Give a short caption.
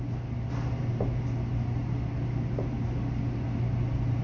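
Steady low machine hum, with irregular sharp knocks and clicks from a knife slicing cooked pork loin and striking the cutting board.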